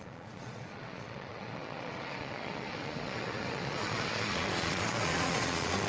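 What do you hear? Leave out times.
Jet engines of a Boeing 737-800 airliner on final approach, gear down, passing low overhead.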